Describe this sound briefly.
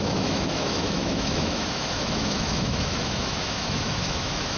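Heavy rain hissing steadily in a thunderstorm.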